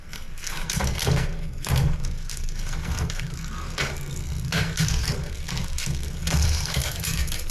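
Bicycle drivetrain turned by hand: the chain runs over the triple chainrings with many irregular clicks and rattles over a low rumble, as the front derailleur's freshly tightened cable is checked.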